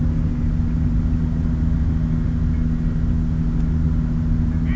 Luttons, UK - Ploughing ... with corvids ...
Ploughing ... with bird calls from rook ... carrion crow ... corn bunting ... pheasant ... open lavalier mics clipped to hedgerow ... there had been a peregrine around earlier so the birds may have still been agitated ...